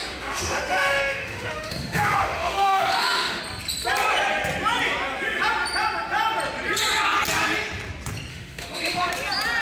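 Players and spectators calling and shouting in a gymnasium during a volleyball rally, with several sharp smacks of the volleyball being hit or landing on the hardwood court.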